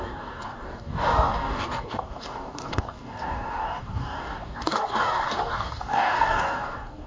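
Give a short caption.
A fishing reel being swished and dunked in shallow lake water to rinse grit off it, with repeated splashing and sloshing and heavy breathing between.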